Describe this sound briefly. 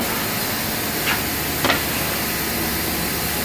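Scattered metal clicks and clinks of a hydraulic cylinder's gland being turned onto its barrel in a bench vise and a hand tool being handled.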